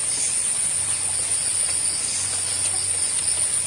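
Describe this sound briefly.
Steady, faint, high-pitched chirring of night insects such as crickets, an unbroken chorus.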